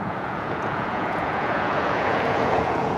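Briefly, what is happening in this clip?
A passing vehicle.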